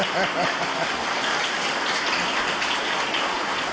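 An audience applauding, a dense, steady patter of clapping, with a voice heard briefly at the start.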